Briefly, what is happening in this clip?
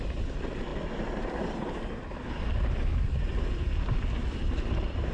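Wind rushing over the microphone and tyres rumbling over a dirt trail as a mountain bike descends at speed.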